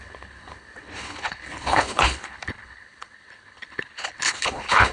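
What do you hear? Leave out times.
Pages of a photo book being turned by hand: a few separate paper rustles and flips, about four in all, with quiet handling between them. A faint steady high whine sits underneath.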